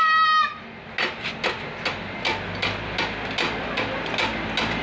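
Sharp metallic tool strikes on the CRF150 engine, tapping steadily at about two to three a second. At the very start there is a brief high-pitched call, the loudest sound, falling slightly in pitch.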